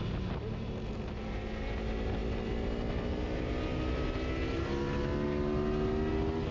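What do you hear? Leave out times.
Aprilia Tuono V4's V4 engine with a Gabro Stage 3 tune, on the road under way. It holds steady revs, settles to a lower note.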